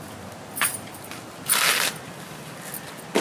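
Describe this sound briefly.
Crows cawing again and again, with the scrape and knock of tender coconut husk being worked on a wooden husking stake.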